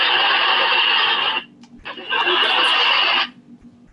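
Canned audience reaction: two bursts of recorded crowd noise, laughter-like, the first about a second and a half long and the second a little shorter, each cutting in and out abruptly.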